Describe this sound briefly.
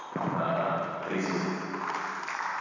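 Tennis ball struck by racquets during a rally in an indoor arena.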